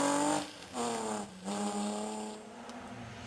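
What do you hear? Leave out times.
A BMW 325i rally car's straight-six engine at full throttle.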